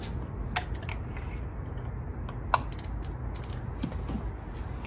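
Irregular light metallic clicks and taps of a socket wrench and extension working a spark plug loose, with one sharper click near the middle.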